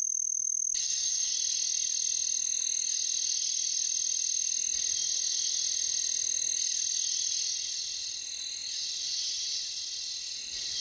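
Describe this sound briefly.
Recorded cicadas singing, high-pitched.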